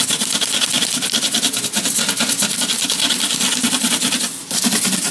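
Pencil rubbing back and forth over paper laid on a metal compressor nameplate, a fast run of scratchy strokes, several a second, with a brief break about four and a half seconds in.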